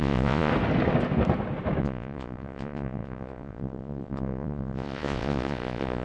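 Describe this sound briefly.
Thunder: a low rumble.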